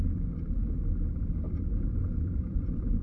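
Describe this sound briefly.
Steady low wind rumble on a bike-mounted GoPro microphone while cycling, with road noise underneath.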